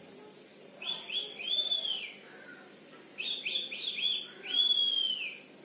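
Rose-ringed (Indian ringneck) parakeet calling in two bouts, about a second in and again from about three seconds in. Each bout is a few quick high chirps followed by one longer call that rises and falls.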